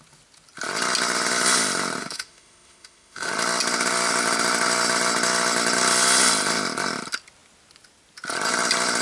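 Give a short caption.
Gas chainsaw bucking a log.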